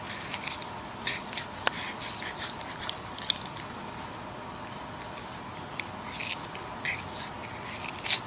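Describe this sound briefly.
A cat biting and chewing kernels off a cob of corn: irregular crisp crunches.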